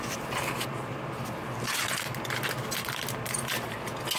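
Aluminum foil crinkling and rustling in several short bursts as it is handled, over a faint steady low hum.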